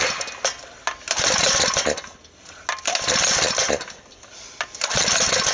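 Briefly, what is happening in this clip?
Small OHV four-stroke engine being pull-started again and again on hydrogen-oxygen gas.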